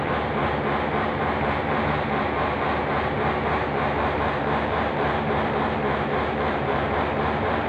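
Small motorcycle engine running loudly, held at steady revs with an even, unbroken tone.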